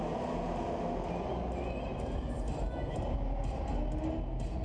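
450cc short-track racing motorcycles running laps together, their engines blending into a loud, continuous drone that rises and falls in pitch and echoes round the indoor hall.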